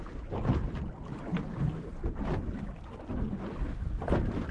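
Wind buffeting the microphone and water slapping against a small boat's hull, with a few short knocks.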